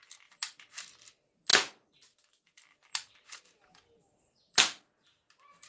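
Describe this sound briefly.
Plastic toy pistol firing small pellets at a cardboard box.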